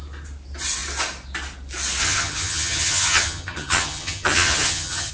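Repeated scraping strokes of a hand tool smearing and blending tinted putty across a wall into faux-marble veins, each stroke lasting about half a second to a second, over a steady low hum.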